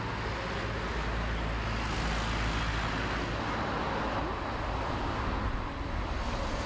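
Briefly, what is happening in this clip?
Jet engines of a Boeing 767-300 freighter at taxi power, a steady whine and rush as the aircraft taxis onto the runway.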